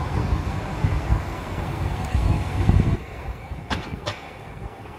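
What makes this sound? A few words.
rumble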